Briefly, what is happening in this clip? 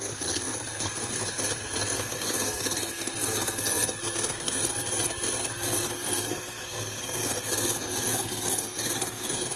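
Electric hand mixer running steadily, its twin beaters whipping instant coffee, sugar and hot water in a glass bowl into dalgona coffee foam.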